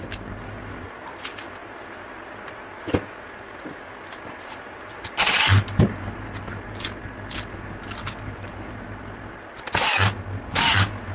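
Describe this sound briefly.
Scattered clicks and knocks of hard parts being handled, coming in short clusters with quiet gaps between, over a faint low hum.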